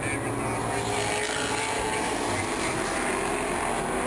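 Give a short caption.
Several late model stock car V8 engines racing around a short oval track.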